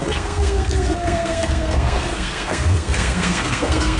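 Close-miked eating sounds: a mouth chewing rice and fish curry, with irregular low rumbling bursts and small wet clicks, and fingers mixing rice on a brass plate.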